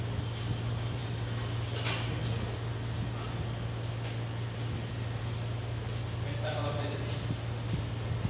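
Room ambience: a steady low hum under indistinct background voices, with brief patches of talk about two seconds in and again near the end.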